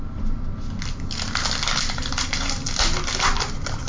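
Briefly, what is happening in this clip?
A foil trading-card pack being torn open.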